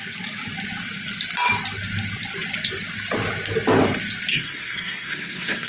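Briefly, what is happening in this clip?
Battered tempe mendoan deep-frying in a wok of hot oil: a steady sizzle with scattered pops and a few sharp knocks.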